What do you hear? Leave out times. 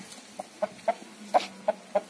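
Chicken clucking.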